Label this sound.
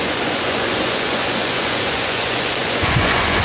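broom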